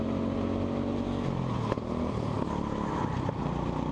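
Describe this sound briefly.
Go-kart engine running hard at speed.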